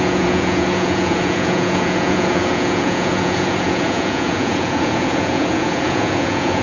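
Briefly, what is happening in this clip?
Yufka bakery machinery running steadily: a constant rushing noise with a low hum underneath, and a few sharp clicks.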